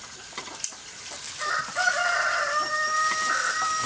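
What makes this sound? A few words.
rooster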